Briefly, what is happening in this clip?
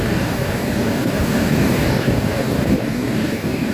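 Freight train running, a steady low rumble of wheels on the track.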